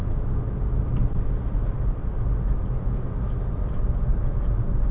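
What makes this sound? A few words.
car engine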